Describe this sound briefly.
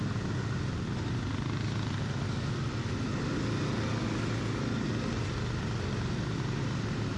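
Quad bike (ATV) engine running hard during off-road riding, its revs rising and falling.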